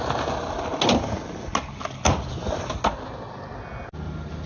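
Skateboard wheels rolling on concrete, then four sharp clacks of the board hitting the ground, roughly a second apart, the loudest a little past two seconds in.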